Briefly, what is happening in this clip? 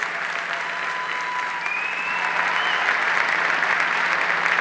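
Audience applauding, with scattered cheers and whoops over the clapping.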